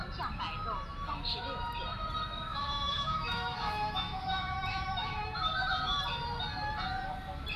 Zhongshan Park, Pingtung City - in the Park
Morning exercise in the park for the elderly